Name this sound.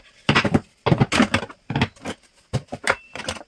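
kitchen utensils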